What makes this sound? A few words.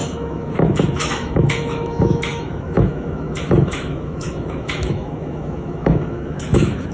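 glass dish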